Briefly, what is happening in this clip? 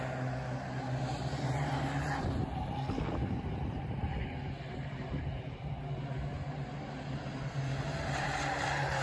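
A pack of Mini-based ministox race cars running hard around the oval, many engines revving together.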